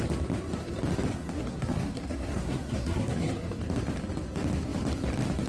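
Aerial fireworks going off in a dense, continuous barrage of closely packed bangs and crackles.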